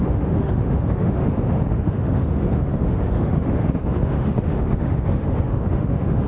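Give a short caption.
Steady, loud wind rushing over the microphone of a camera riding on a moving motorcycle, with no clear engine note standing out.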